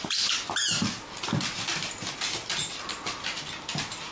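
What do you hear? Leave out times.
Two dogs playing.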